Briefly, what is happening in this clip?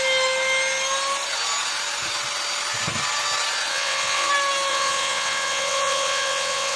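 Compact electric trim router with a high, steady whine as it cuts along a rubberwood frame.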